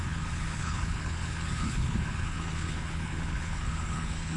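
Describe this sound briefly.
Diesel construction plant on a demolition site, a telehandler and a tracked excavator, running steadily with traffic, while a reversing alarm beeps over and over. Two sharp knocks come late on.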